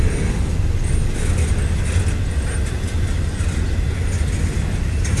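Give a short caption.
Double-stack intermodal freight train rolling past, a steady low rumble of wheels on rail, with short high-pitched squeaks now and then.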